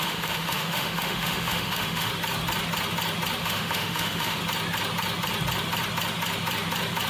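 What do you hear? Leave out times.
Homemade magnet-driven crankshaft mechanism powered by small DC electric motors, running steadily.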